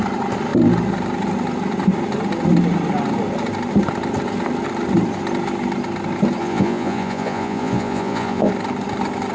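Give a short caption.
Electric-motor-driven screw extruder making cow-dung logs, running with a steady hum through its belt and pulleys while it pushes out compressed dung.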